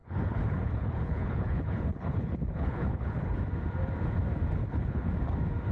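Car driving, heard from inside: steady road and engine noise with wind rumbling on the microphone. The sound drops out for an instant just after the start.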